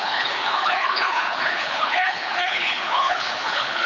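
Wrestling shoes squeaking on the mat: a handful of short, chirping squeaks over steady crowd chatter in a gym.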